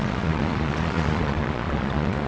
park Moniuszki ul. Kilinskiego Lodz